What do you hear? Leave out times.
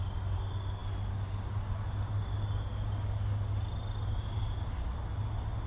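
Steady low background hum with a faint high-pitched tone wavering above it.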